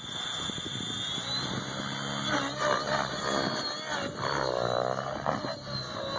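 Radio-controlled model helicopter lifting off and flying fast past: a steady high motor whine over the low buzz of the rotor blades, the pitch bending up and down as it swoops close around the middle.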